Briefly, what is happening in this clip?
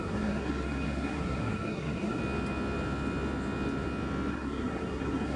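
Airbus A320 cabin noise in the climb after take-off, heard inside the cabin: jet engines running with a steady rush of airflow and a few steady whining tones over a low rumble.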